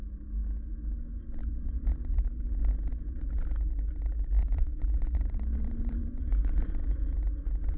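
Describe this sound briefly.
Wind buffeting the microphone and rolling noise from an e-bike on a tarmac path: a steady low rumble with many small clicks and knocks from the bike rattling over the surface.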